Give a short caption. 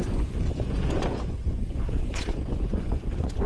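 Wind buffeting an action camera's microphone over the rumble of a Commencal mountain bike's tyres on a dirt trail, with many sharp clicks and rattles from the bike.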